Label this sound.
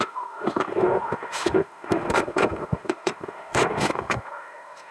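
plastic toy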